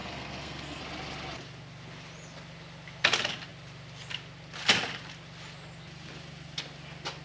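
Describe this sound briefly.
Side-by-side utility vehicle engine running at a steady idle, broken by several sharp metal clunks.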